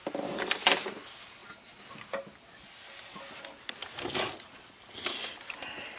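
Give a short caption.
Irregular clicks, knocks and rubbing as a rubber oil hose and its mounting clamp are pushed into place by hand against a truck's frame rail.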